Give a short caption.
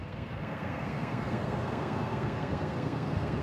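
Large buses running, heard together with steady wind noise on the microphone.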